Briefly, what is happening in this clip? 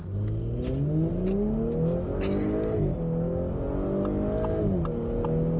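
Audi S5's 3.0 TFSI turbocharged V6 accelerating flat out from a standstill through its 8-speed Tiptronic, heard from inside the cabin.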